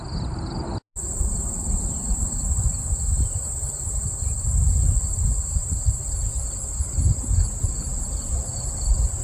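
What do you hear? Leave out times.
Meadow insects calling.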